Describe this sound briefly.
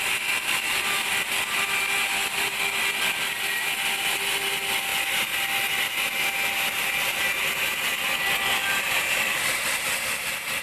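Band sawmill running, its blade cutting lengthwise through a very large teak log with a steady mechanical noise.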